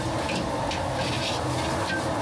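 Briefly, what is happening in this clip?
Stir-frying in a wok.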